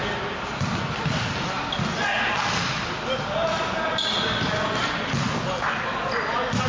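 Volleyball rally in a large gym: a string of sharp slaps as the ball is bumped, set and hit, about ten in all, with players' voices and calls throughout.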